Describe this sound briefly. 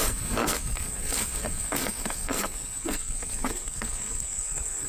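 Field insects keep up a steady high-pitched chirring, over rustling, scraping and light knocks as hands work baling twine around hay packed in a wooden manual baler.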